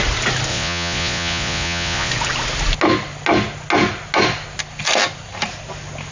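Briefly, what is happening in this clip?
Green bamboo culm being split with a machete whose back is struck with a wooden stick: sharp knocks in quick runs of several, with short pauses between.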